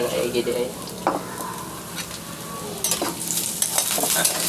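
Food frying and sizzling in a pan over too big a fire while it is stirred, the utensil scraping and clicking against the pan, more busily in the second half.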